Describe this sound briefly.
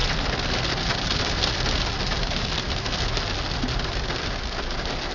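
Heavy rain pelting the car's windshield and roof, heard from inside the car over a low engine hum, growing gradually quieter.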